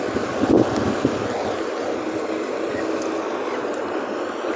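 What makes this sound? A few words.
road traffic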